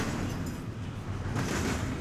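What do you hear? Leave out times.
Double-stack intermodal freight train rolling past close by.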